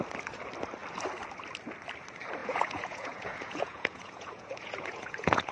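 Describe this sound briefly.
Sea water sloshing and splashing right at the microphone as small waves wash past a camera held at the surface.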